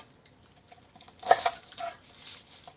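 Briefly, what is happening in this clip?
Food prep on a wooden cutting board.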